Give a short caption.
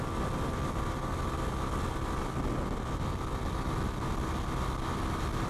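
A 150cc motorcycle engine running at a steady road speed, its note holding mostly even, under heavy wind rushing over an action camera mounted on the moving bike.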